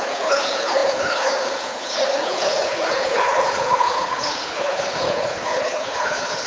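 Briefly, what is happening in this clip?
Dogs barking over a steady background of people talking.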